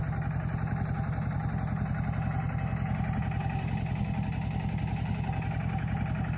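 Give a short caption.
A vehicle's engine running steadily.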